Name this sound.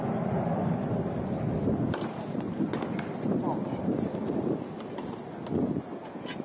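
tennis ball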